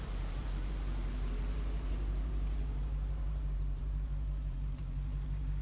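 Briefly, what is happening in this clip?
2010 Dodge Challenger R/T's 5.7-litre Hemi V8 idling steadily, its exhaust heard close behind the car at the rear bumper.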